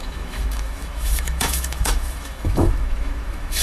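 Tarot cards being handled: a few sharp clicks and taps as a card is drawn from the deck, then a short swish near the end as the card is laid down on the table.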